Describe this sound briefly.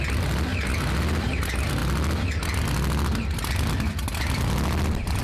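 A big supercharged 6.0-litre V8 running loud and rough after cranking back up, a deep rumble broken by irregular sharp pops; it is an engine that has just lost its oil pressure and that the crew count as finished.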